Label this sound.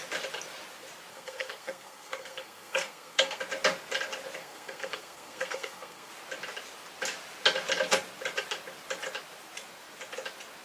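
kinetic sculpture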